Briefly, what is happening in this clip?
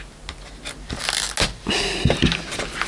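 Packaging being pulled off a boxed makeup palette: light rustling, tearing and crinkling.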